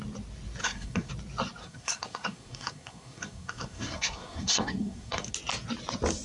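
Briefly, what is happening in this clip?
A plastic slime container and slime being handled: scattered small clicks and taps.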